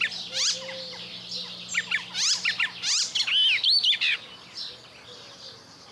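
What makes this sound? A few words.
songbirds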